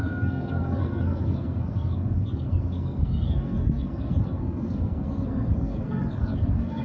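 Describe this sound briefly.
A rooster crowing several times, with some clucking.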